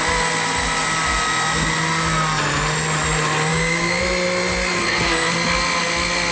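Countertop blender motor running steadily with a high whine, churning a jar packed full of onion and pear chunks with soy sauce.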